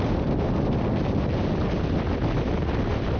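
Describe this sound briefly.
Steady wind noise on the microphone of a rider on a 125 cc scooter moving at speed.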